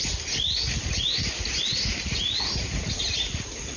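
A bird calling outdoors: four short rising notes, about one every two-thirds of a second, faint over a low rumble.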